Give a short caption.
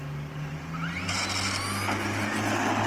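Electric motor of a Traxxas Skully RC monster truck whining as it drives.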